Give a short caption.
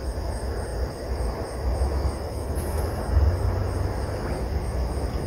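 Night insects chirping steadily, a high, evenly pulsing trill, over a low rumble.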